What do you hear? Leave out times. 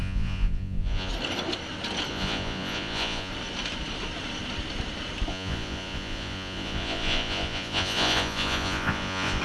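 Heavy low drone of a Sterling plow truck's diesel engine heard from inside the cab.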